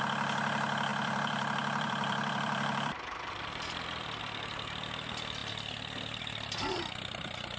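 Tractor engine running steadily with a fast rhythmic chug. About three seconds in, the sound switches abruptly to a lower, quieter steady engine run.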